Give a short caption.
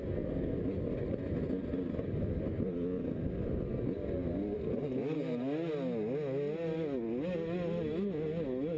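Onboard sound of a Yamaha YZ125 two-stroke single-cylinder motocross engine being ridden hard, its pitch rising and falling over and over as the rider works the throttle and gears.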